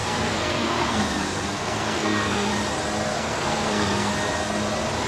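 Vacuum cleaner running steadily as its floor head is pushed back and forth over carpet: a constant motor hum and rush of air.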